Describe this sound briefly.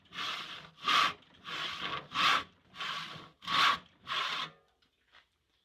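Freshly sharpened Disston hand saw cutting a board clamped in a vise. A few light scratches start the kerf.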